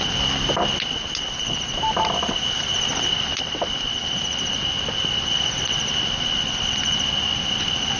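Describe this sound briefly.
Night insects calling: a steady high-pitched trill with a fast pulsing chirp above it, joined by a few sharp snaps of dry brush and twigs being handled.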